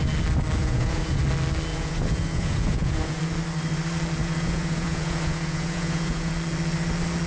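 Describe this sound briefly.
Quadcopter's electric motors and propellers whining steadily, heard close up through the onboard camera's microphone.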